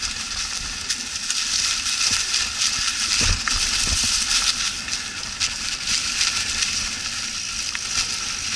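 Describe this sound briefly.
Mountain bike tyres rolling through a thick carpet of dry fallen leaves: a continuous crunching, crackling hiss. Short knocks come through now and then.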